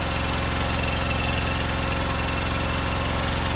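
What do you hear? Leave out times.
Diesel engine of a semi-truck tractor idling steadily, with a low hum and a diesel knock.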